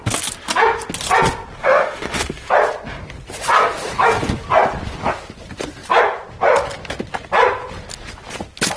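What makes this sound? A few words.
dog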